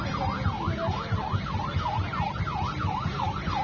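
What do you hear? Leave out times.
A siren with a fast, repeating up-and-down warble, sounding steadily over street and crowd noise.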